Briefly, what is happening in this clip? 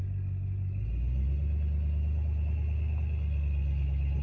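1983 Chevy C20 pickup carrying a truck camper, its engine running as it drives.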